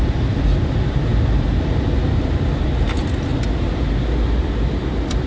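Automatic car wash air dryer blowing on the car, heard from inside the cabin as a steady, loud rush of air with a low rumble. A few light clicks come through it.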